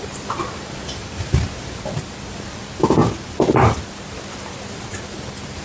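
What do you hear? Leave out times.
Dog gnawing a large bone: scattered crunches and clicks of teeth on bone.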